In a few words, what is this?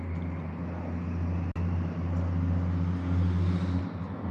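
engine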